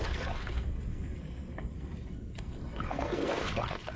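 Kayak paddle strokes: the blade dips and pulls through the water with splashing near the start and again about three seconds in, over a low steady rumble.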